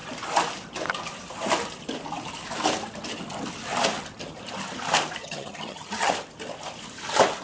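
Floodwater being bailed out of a flooded room by hand with a jug: a splash and pour about once a second as water is scooped off the floor and tipped out over the doorstep.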